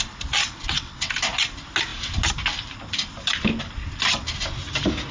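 Steel brick trowel scraping and tapping on a mortar board while mortar is cut and loaded: a quick, irregular run of sharp clicks and short scrapes.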